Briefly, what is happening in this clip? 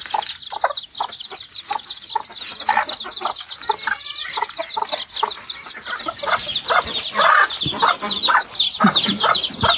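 A brood of bantam chicks peeping, many rapid high peeps on top of one another, while the bantam hen clucks in short low calls among them.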